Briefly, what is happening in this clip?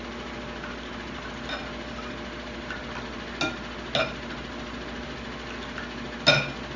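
Eating sounds: a few soft, scattered smacks and clicks of chewing seafood.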